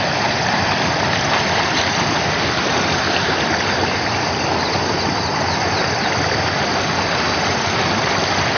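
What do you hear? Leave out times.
Insects trilling steadily over the even rush of flowing river water.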